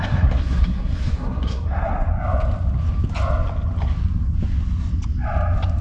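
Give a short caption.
Footsteps of a handler and a Doberman walking side by side across the floor, heard as repeated short scuffs and a few light ticks. A steady low hum runs underneath.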